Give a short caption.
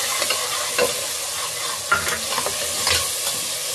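Onions, tomatoes, green chillies and freshly added ginger-garlic paste sizzling in hot oil in a pressure cooker, stirred with a metal slotted spoon.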